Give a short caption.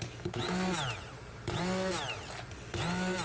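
Immersion stick blender run in short pulses in thick hot-process soap batter.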